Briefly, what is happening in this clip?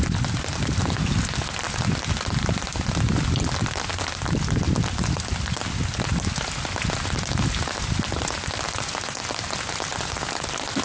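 Rain falling on open lake water.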